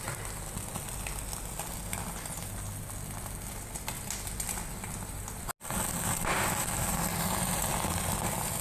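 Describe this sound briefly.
Fatty meat sizzling and crackling on a wire grill rack over a gas burner, with many small pops of spitting fat.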